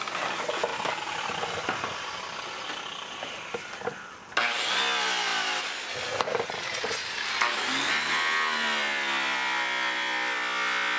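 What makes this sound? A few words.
motor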